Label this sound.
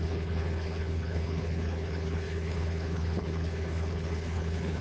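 boat engine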